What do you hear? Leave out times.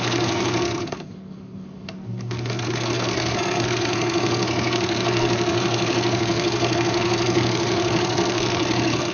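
Singer 66 sewing machine stitching at a steady fast rate in three runs.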